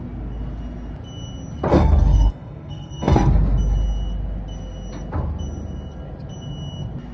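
Electric rail transfer tractor running with a steady hum while its warning beeper gives short, repeated high beeps. About two seconds in there is a loud half-second scrape that stops abruptly, then a louder metallic clank that rings on for about a second, and a lighter click a couple of seconds later, as the automatic towing hook works.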